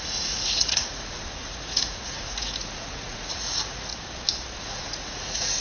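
Light handling sounds of electrical wires and small brass bullet connectors being picked up and worked by hand: a handful of short, sharp clicks and rustles over a steady low hum.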